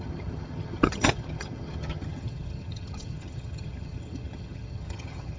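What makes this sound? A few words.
clink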